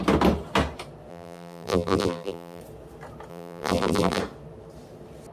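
A hard plastic VAKUEN vacuum food container being set onto a refrigerator shelf and pushed into place: three short clusters of knocks and clatters, about two seconds apart.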